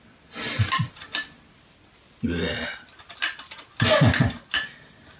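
Clicks, knocks and light clatter of hard objects being handled, with a short low hum-like sound about halfway through.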